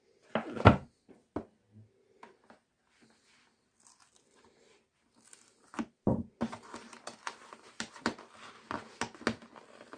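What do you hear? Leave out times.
Cardboard and paper packaging being handled and torn open by hand: scattered rustling, crinkling and tearing in irregular bursts.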